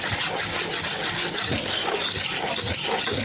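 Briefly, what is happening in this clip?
Wire whisk stirring dry flour and sugar in a large plastic bowl: a steady scraping, rubbing rustle.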